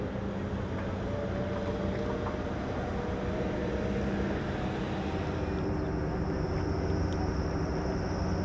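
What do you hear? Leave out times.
Steady low machinery drone of a destroyer and its harbour tugs getting under way.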